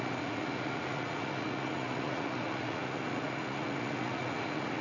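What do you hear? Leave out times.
Steady cabin roar of a Boeing 737-300 in cruise.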